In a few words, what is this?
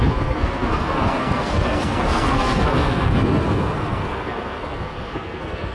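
steam train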